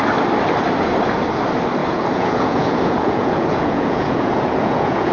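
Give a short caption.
Outboard engines of high-performance powerboats running at speed through the inlet, mixed with the rush of water and spray off the hulls.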